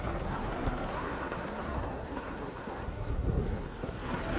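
Wind rushing over the microphone of an action camera carried downhill, mixed with the steady hiss of sliding over packed snow.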